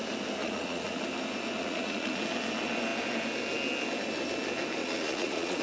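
Electric motor of an N scale CN diesel locomotive model whirring steadily as it pulls grain hoppers past, with the small wheels running on the track, growing slightly louder as the train comes closer.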